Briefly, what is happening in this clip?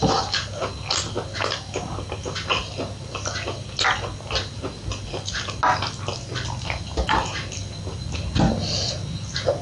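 Close-up eating sounds: chewing and wet mouth smacks as rice and chicken curry are eaten by hand, with many short irregular clicks, and fingers mixing food on a metal plate.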